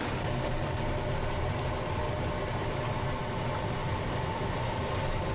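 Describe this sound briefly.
Steady low mechanical hum.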